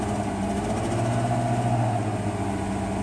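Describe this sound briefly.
Pontiac Sunfire's 2.2 L Ecotec four-cylinder engine running.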